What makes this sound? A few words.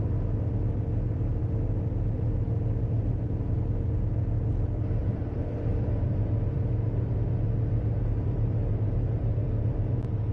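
truck engine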